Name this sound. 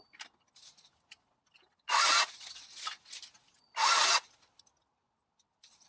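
power tool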